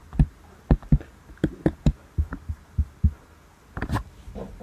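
About a dozen soft clicks and thumps at irregular spacing, from hands working a computer at a desk.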